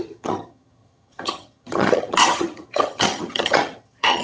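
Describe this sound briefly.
A steel spoon clinking and scraping against an aluminium pressure cooker and a steel pan as cooked carrots are scooped, mashed and stirred, in short sharp knocks.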